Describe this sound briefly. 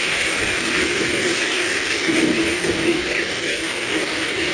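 Mountain stream water rushing and gurgling over rocks in a steady flow.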